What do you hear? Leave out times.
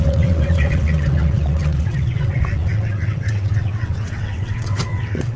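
Chickens clucking, over a steady low rumble.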